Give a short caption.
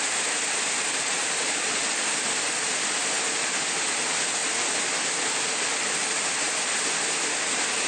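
Steady rush of a small waterfall pouring into a river pool, an even hiss of falling water that does not change.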